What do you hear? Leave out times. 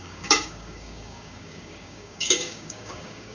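A metal spoon clinking and knocking against an aluminium pressure-cooker pot as spoonfuls of oil go in: about six short, sharp clinks with quiet between them.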